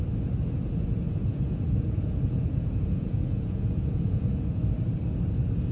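Airbus A380 cabin noise in flight, heard inside the upper deck: a steady, low engine and airflow roar that holds an even level.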